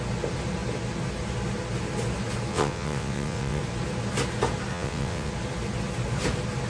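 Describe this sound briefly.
Kitchen knife cutting eggplant on a plastic cutting board.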